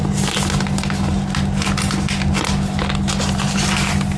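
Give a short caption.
Foil cat-food pouches crinkling as they are handled, in scattered bursts.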